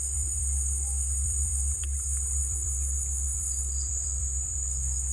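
Steady, high-pitched insect chorus, with a steady low rumble underneath.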